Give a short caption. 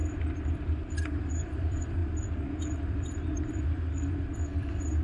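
Steady rumbling wind and road noise of a moving ride.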